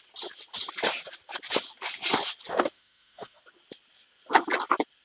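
Cardboard carton flaps rustling and scraping as a shrink-wrapped product box is pulled out of the carton and handled: a dense run of scrapes and crackles in the first half, then a few light rustles and a short burst of handling about four seconds in.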